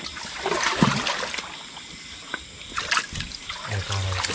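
Water trickling and splashing in irregular bursts, as of wading or working in shallow water.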